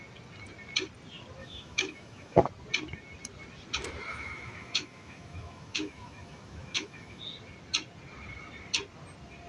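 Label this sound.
ticking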